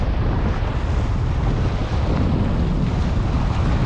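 Surf washing over a rocky reef, with wind buffeting the microphone in a steady low rumble.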